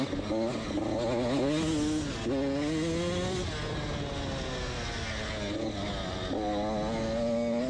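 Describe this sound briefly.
Motocross bike engine revving hard and easing off as it is ridden around a dirt track.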